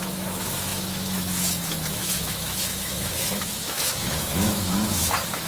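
A car engine running, its pitch dipping slightly partway through and rising about four seconds in, over steady street traffic noise.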